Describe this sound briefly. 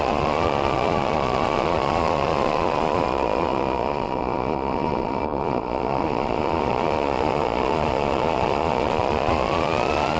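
Electric motor and propeller of a SkyZone Theer FPV flying wing whining in flight over a rush of wind, as picked up on board.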